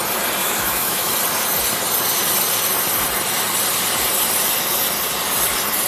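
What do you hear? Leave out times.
Oxygen-propylene cutting torch flame burning against a steel pipe: a loud, steady rushing hiss as the flame heats the coating off the pipe ahead of the cut.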